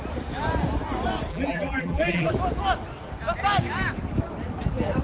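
Shouting voices of players and onlookers across a soccer pitch in short calls, over open-air background noise. A single sharp thump comes near the end.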